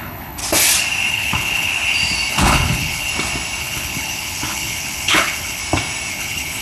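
A steady hiss starts about a second in and runs on for several seconds, over a few knocks and clanks, the loudest about two and a half seconds in.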